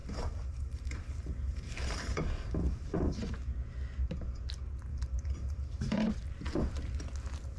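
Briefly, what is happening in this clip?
A spoon scraping and clinking irregularly against a ceramic mixing bowl as cake batter is stirred by hand, over a steady low hum.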